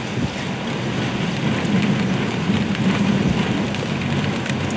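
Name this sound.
wind and waves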